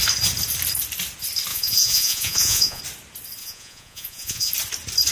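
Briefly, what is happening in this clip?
A kitten batting and chasing a small ball across a carpeted floor.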